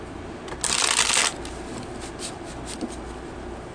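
A deck of tarot cards riffle-shuffled by hand: a single quick burst of cards flicking together about a second in, lasting half a second, followed by a few light taps as the deck is squared.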